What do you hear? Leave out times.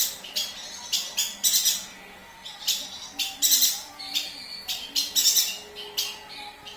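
Caged chestnut-crested yuhina singing in full voice: rapid runs of short, very high chirps, one after another with brief gaps.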